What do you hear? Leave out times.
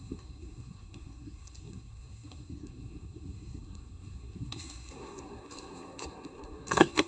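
Small wood fire burning in the fire base of a Kelly Kettle camp kettle, crackling with scattered small pops over a low steady background.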